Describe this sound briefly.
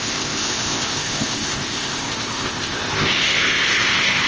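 A hazelnut harvesting machine running with a steady engine hum while a stream of hazelnuts pours and rattles into a bin.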